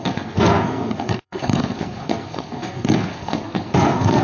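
A handful of sharp, irregular thuds and knocks on a concrete rollball court: the ball being thrown and bouncing, and inline skate wheels striking the ground. The loudest hit comes about half a second in.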